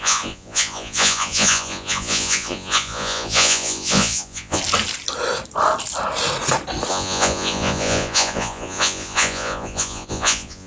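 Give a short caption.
Close-miked eating sounds: wet, clicking chewing and biting of chicken and rice in gravy, mixed with the squish of rice and gravy being squeezed by hand.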